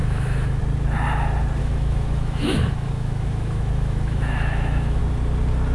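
Motorcycle engine running steadily at low revs, with wind and tyre hiss on a wet road. A short click with a quick falling sweep about two and a half seconds in.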